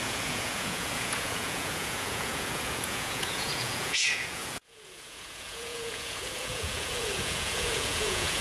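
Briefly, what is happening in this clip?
Steady outdoor hiss of rain and running fountain water.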